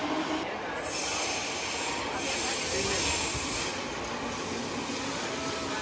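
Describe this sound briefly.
Electric train running.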